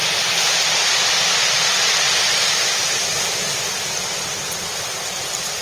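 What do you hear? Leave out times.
Rough sea surf breaking on a pebble beach in strong wind. It rises and falls.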